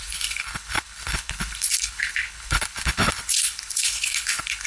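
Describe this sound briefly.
Slime squeezed out of a plastic piping bag into a bowl of slime.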